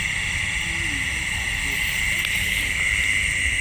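Steady chorus of night insects, a continuous high trill, over a low rumble on the microphone, with one sharp click about two seconds in.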